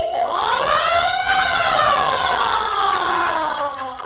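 A person's long, loud, high-pitched whoop or howl, rising in pitch for about a second and then sliding slowly down for over two seconds.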